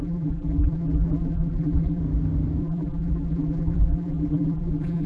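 Steady road and engine noise inside a moving car's cabin: a constant low rumble with an even, unchanging hum.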